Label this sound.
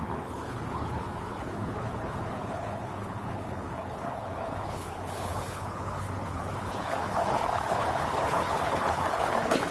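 car tyres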